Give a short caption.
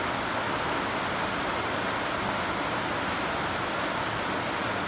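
Heavy monsoon rain pouring down as a steady, even hiss.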